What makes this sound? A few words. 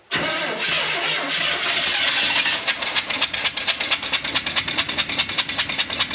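truck engine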